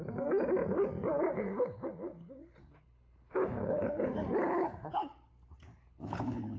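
Alaskan malamutes play-talking: growly, wavering dog vocalisations in three drawn-out bouts of about two seconds each, with short pauses between.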